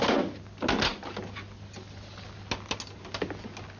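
An interior door being opened: a thunk, then two sharp latch clicks about a second in, followed by a few fainter clicks, over a steady low hum.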